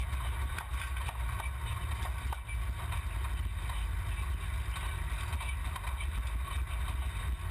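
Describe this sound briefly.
Off-road 4x4's engine and drivetrain running as it drives over desert ground: a loud, steady low rumble, heard through a camera mounted under the chassis at the rear axle.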